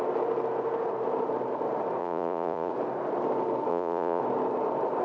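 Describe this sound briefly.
Rotary newspaper printing press running: a steady mechanical din with a constant hum underneath.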